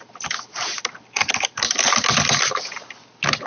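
Typing on a computer keyboard: bursts of quick keystrokes with short pauses between them, the longest and densest run in the middle.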